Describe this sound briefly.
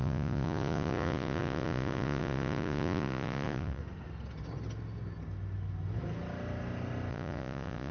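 Big-block Ford V8 of a Ford Ranger trophy truck, heard from inside the cab while being driven hard. The engine pitch climbs and falls several times as it accelerates and lifts off through the gears.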